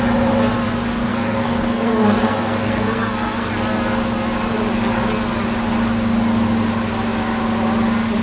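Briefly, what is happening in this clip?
Buckfast honeybees buzzing at the hive entrance: a steady, even hum from the colony, with the wavering buzz of single bees over it.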